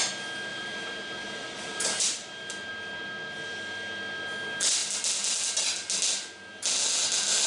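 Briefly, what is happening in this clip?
MIG welder tack- and stitch-welding the new sheet-steel door skin to the door's upper window frame.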